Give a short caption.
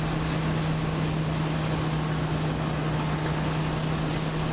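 Caterpillar D8K bulldozer's diesel engine running steadily, a loud constant drone that holds one pitch throughout.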